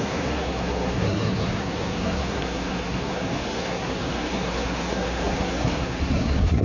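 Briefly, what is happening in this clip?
A distant wildebeest herd crossing a river: a steady mix of splashing and animal calls over a low rumble.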